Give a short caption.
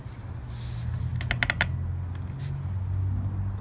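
Hands rubbing and pressing leather down onto a pine paddle strop on a wooden workbench. A series of short brushing strokes is heard, with several sharp knocks of the wood against the bench.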